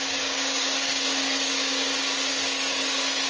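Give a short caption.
Electric countertop blender running steadily, milling wheat grain into wholemeal flour. A constant motor hum sits under a loud even hiss, with no change in speed.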